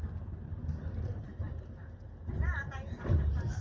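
Steady low rumble of a bus's engine and tyres at road speed, heard from inside the cabin, with voices talking over it and a louder stretch about two and a half to three and a half seconds in.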